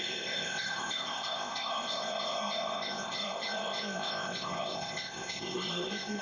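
Male voices chanting a Syriac liturgical hymn over a steady sustained drone. The metal liturgical fans (marwahtho) fitted with small bells are shaken, giving a continuous rhythmic jingling.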